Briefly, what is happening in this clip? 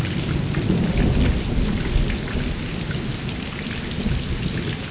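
Thunderstorm.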